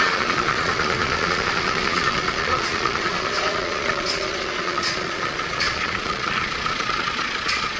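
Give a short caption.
Small scooter engine running at low speed while filtering through congested city traffic, with the idling engines of surrounding cars and trucks around it.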